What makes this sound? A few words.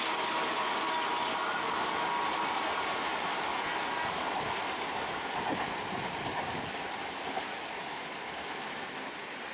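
passing train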